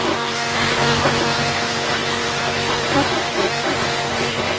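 Flood-swollen river rushing past, a steady, even noise of fast, churning water.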